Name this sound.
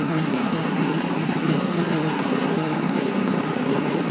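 truck engine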